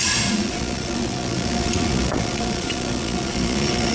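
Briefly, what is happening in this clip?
Parts of a disassembled pneumatic impact wrench being handled by hand.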